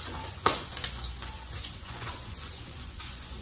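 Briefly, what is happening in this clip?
Food sizzling in a frying pan on a gas stove while it is stirred with a spatula.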